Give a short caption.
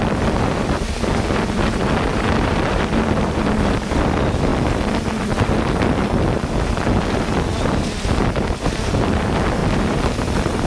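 Quadcopter drone propellers running steadily, heard through the drone's own camera microphone: a constant hum with a faint tone that wavers slightly in pitch, mixed with wind rushing over the microphone.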